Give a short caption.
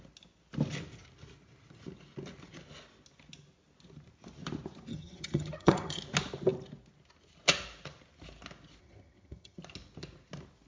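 Irregular clicks, knocks and rustling of hands fitting the regulator module and the lid into the power supply's enclosure.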